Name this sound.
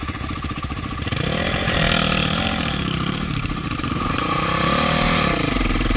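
dirt bike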